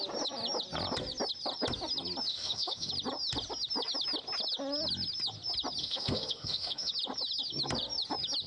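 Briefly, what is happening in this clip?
Free-range chickens clucking around a yard. Short knocks and scrapes come from fish being cleaned and cut on a wooden board.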